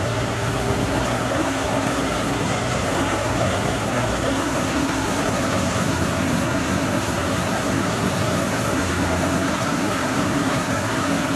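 Doger wheat thresher running steadily while wheat straw is fed into it, giving a loud, even mechanical drone made of several steady humming tones.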